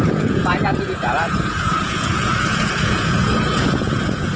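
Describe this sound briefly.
Small motorcycle running at riding speed over a rough dirt track, with steady road and engine rumble on the microphone.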